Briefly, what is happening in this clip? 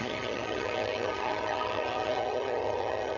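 Norfolk Southern freight train passing close by: a low diesel rumble as the locomotives approach.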